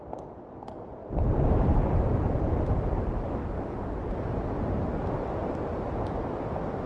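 High-heel footsteps clicking on a concrete floor, about two steps a second. About a second in, a loud, steady rushing rumble cuts in abruptly and drowns them out.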